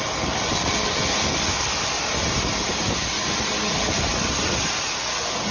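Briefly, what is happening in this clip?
Pressure washer spraying a steady, loud hiss of water against rusty steel tank walls.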